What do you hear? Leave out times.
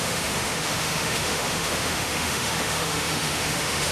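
Steady running water in a garden pond, an even splashing rush.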